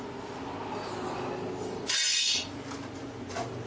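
A short hiss about half a second long, a little past halfway through, over a faint steady low hum.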